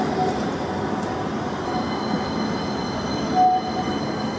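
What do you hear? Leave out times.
CAF Urbos 3 tram running past and away along grooved street track: a steady rumble of wheels and motors, with thin high squealing from the wheels on the curve.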